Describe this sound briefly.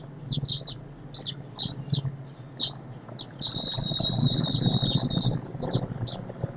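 Birds chirping in the background: short high chirps repeated irregularly.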